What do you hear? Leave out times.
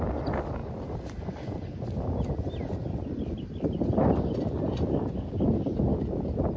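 Wind buffeting the phone's microphone: a loud, gusting rumble that swells and fades over and over.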